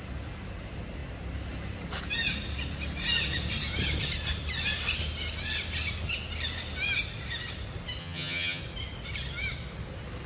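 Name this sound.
bird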